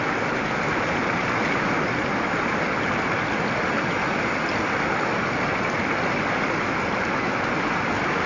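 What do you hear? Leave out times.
Rushing mountain river running fast over rocks, a steady rush of water. A few small knocks sound over it.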